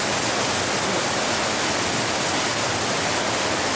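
Steady rush of a creek cascading through a narrow rock gorge: small waterfalls and rapids pouring into pools, a dense, even roar of falling water.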